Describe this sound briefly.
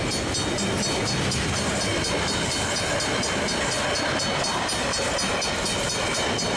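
Freight train wagons rolling through a level crossing, wheels clattering on the rails.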